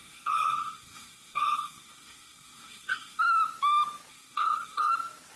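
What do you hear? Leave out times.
Baby macaque giving faint, short, high-pitched coo calls, about eight in a row at uneven intervals.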